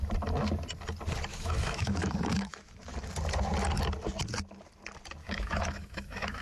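Irregular rustling, knocks and handling noise from a gun-mounted camera as the player pushes through forest undergrowth, over a low rumble from movement on the microphone.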